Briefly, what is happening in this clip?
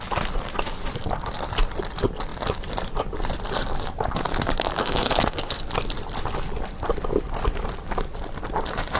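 Close-miked eating: chewing and smacking on chewy glass noodles, with small clicks throughout.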